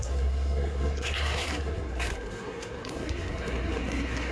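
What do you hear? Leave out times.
Metal parts and tools clinking and knocking in a workshop over a steady faint hum.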